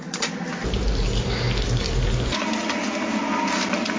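A person chewing a mouthful of sauced chicken wing: soft, wet mouth clicks scattered throughout.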